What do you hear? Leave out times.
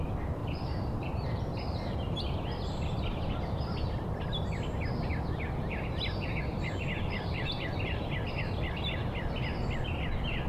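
Many birds chirping in rapid, overlapping runs of short high notes, over a steady low rumble of background noise.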